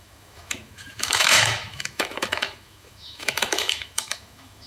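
Plastic sweet packets crinkling and clicking as they are handled, in three short spells of crackling, the first, about a second in, the loudest.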